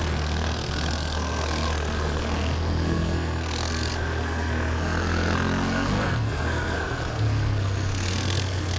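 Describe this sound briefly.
Yamaha Rhino side-by-side's single-cylinder engine running under way, its note rising and falling with the throttle several times, over a steady hiss of wind and trail noise.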